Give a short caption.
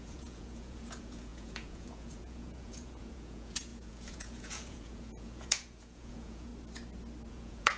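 Light plastic clicks and taps as small waffles are pried out of a plastic mold tray and set on a small plastic plate.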